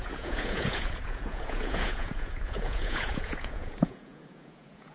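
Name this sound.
dog swimming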